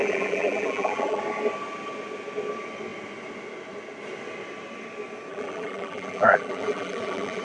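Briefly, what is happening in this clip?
Wainlux L6 diode laser engraver cutting a test grid in EVA foam: a steady hum and tone from its air assist and exhaust fan.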